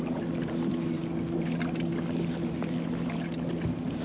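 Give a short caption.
Boat's electric trolling motor humming steadily at one speed, several pitches held together, over a faint wash of wind and water.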